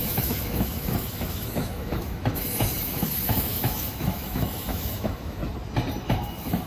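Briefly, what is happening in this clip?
E2 series Shinkansen trainset rolling past on depot tracks: a steady rumble of wheels on rail with a dense, uneven run of clacks over the rail joints and points.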